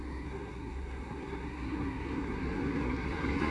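A car approaching along the road, its engine and tyre noise growing steadily louder.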